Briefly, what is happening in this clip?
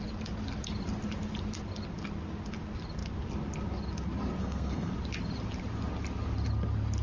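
Cat eating a piece of raw duck breast off a paper plate: faint, irregular small clicks and smacks of chewing and licking.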